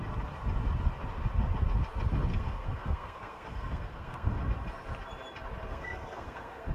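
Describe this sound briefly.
CSX GP40-2 diesel-electric locomotive approaching slowly, its engine running with a low, uneven rumble.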